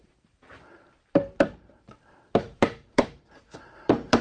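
About seven sharp knocks on solid wood boards, mostly in quick pairs, starting a little over a second in, as the glued edge-joined boards are knocked together onto their dowels.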